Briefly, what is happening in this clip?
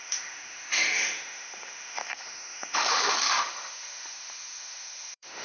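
Chicken pieces frying in hot oil in a steel pot, with a steady sizzle, while a slotted steel ladle scrapes and clinks against the pot and a wire-mesh strainer several times.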